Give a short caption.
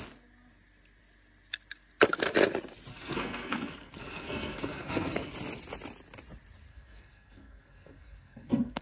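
Close-up hand-handling sounds: scattered sharp clicks and taps of small plastic and die-cast toys, with scraping and crumbling as a kinetic sand egg is broken open to free a die-cast toy car.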